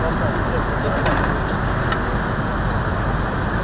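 Outdoor ambience: a steady background hiss with faint, indistinct voices of people around, and two brief clicks in the middle.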